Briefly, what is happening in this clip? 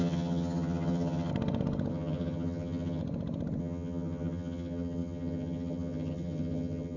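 Two-wheel walking tractor's single-cylinder diesel engine chugging in a fast, even beat as it hauls a trailer loaded with rice sacks.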